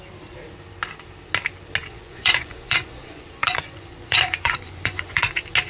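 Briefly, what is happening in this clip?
Plastic wand stirring in a bowl of soda with Mentos, clicking against the bowl.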